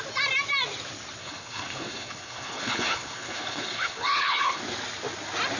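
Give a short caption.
Water splashing and sloshing as children wade and swim in a shallow muddy stream pool, over the steady sound of running water.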